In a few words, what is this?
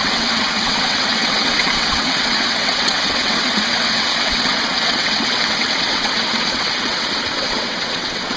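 waterfall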